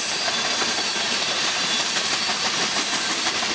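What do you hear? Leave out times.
Freight train of tank cars and boxcars rolling past, a steady rush and rattle of steel wheels on the rails.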